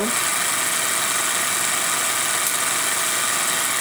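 Homemade Van de Graaff generator running: its motor and rubber belt whir steadily with a high hiss, and one faint tick comes a little past the middle.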